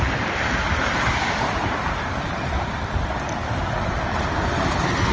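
Steady wind noise on the microphone of a camera carried on a moving bicycle, mixed with the rumble of road traffic.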